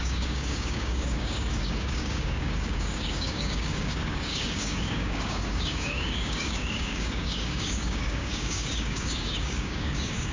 Borov gozdicek, Nova Gorica, Slovenia - The sounds of nature
Stopping in the little woods in the city, birds mixed with the sounds of cars.
12 June, 20:30